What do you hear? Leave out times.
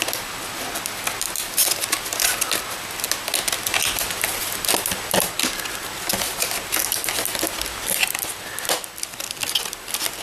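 Crinkling plastic and cardboard packaging being handled and opened, with many sharp, irregular crackles and tearing sounds.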